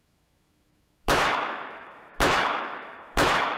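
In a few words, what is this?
pistol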